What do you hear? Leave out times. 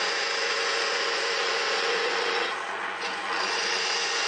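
Wood lathe running with a turning tool scraping the spinning pen blank, with two brief dips.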